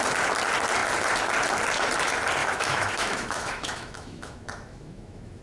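Audience applauding, a dense patter of many hands clapping that thins out after about three and a half seconds and dies away to a few last claps.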